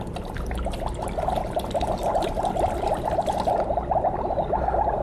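Water poured from a small bottle into a Magic Mixies toy cauldron: a steady pouring trickle made of a rapid run of little gurgles.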